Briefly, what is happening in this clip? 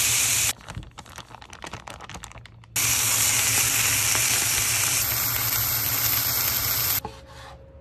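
Steak searing in a hot cast iron skillet: a loud, steady sizzle that cuts off abruptly and starts again. Before it, light scraping and tapping of a spoon spreading soft compound butter on parchment paper; after it, faint taps of a knife slicing the steak on a cutting board.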